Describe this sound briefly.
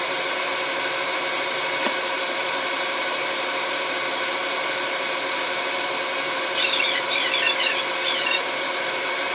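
Running sound of a KiHa 185 series diesel railcar, sped up sixfold into a steady drone of several held tones.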